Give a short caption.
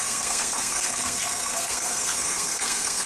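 Tap water running steadily from a mixer faucet into a sink while soapy hands are rubbed under the stream, with light splashes.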